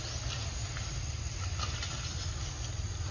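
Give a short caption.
A steady low rumble with a few faint rustles and snaps as monkeys climb through leafy branches.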